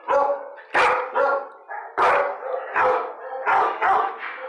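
A large bully-breed dog barking over and over, about two loud barks a second.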